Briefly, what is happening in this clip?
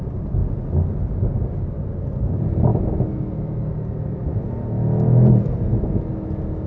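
Mercedes-AMG SL 63's 4.0-litre twin-turbo V8 accelerating, heard from inside the cabin.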